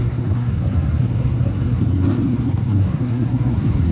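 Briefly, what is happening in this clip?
Steady low machine hum of kitchen equipment, with faint background voices and a few light clicks.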